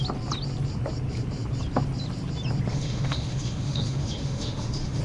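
A ship's engine droning steadily, with rapid short high chirps over it, each falling sharply in pitch, several a second.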